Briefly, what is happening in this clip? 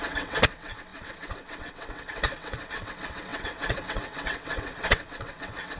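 1928 Fairbanks-Morse 2 hp Model Z single-cylinder stationary engine running.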